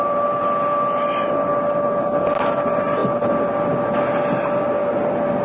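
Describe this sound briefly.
A steady hum with hiss, holding two even tones.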